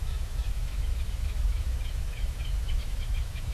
Berlin, Buch, Mittelbruch / Torfstich - wetland, nature reserve
02:00 Berlin, Buch, Mittelbruch / Torfstich 1
Deutschland, 19 June 2020